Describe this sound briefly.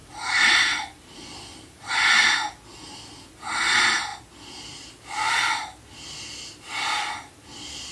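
Bhastrika (bellows) breathing.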